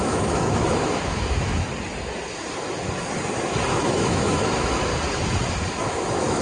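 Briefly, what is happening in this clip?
Small waves breaking and washing up a beach of crushed shells.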